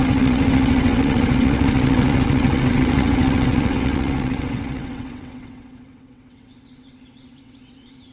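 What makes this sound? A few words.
boat engine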